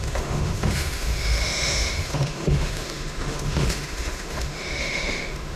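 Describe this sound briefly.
Egg omelette sizzling quietly in a non-stick frying pan.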